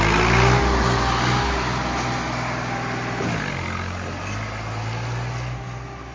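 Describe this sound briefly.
Swaraj 855 tractor's diesel engine running under throttle.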